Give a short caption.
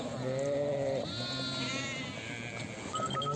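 A flock of sheep bleating, many overlapping calls, some low and some high and wavering from young animals.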